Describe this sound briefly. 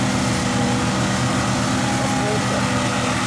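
Jeep Wrangler TJ's engine running hard at steady, held revs as the Jeep climbs a muddy, rutted trail, its tyres spinning and throwing dirt.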